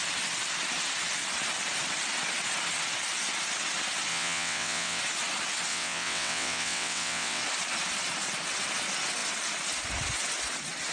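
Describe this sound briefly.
Skis gliding over packed snow with a steady hiss.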